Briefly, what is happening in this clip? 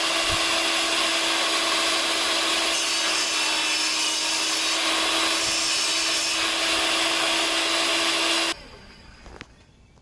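Portable jobsite table saw making a test cut along the edge of a wooden board fed against the fence, to find the blade setting for a three-eighths-inch tongue.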